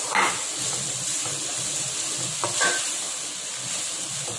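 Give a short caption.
Boiled noodles sizzling in hot oil in a kadai as they are stirred and tossed with a slotted spatula, with a few short strokes of the spatula against the pan.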